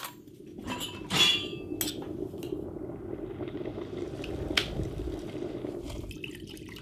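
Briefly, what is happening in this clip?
Cups clinking and knocking on a coffee machine.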